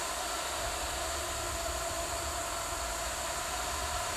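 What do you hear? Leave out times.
Steady mechanical rumble with a faint hum above it, even throughout with no distinct knocks or changes: machinery running.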